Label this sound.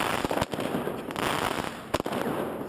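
fireworks cake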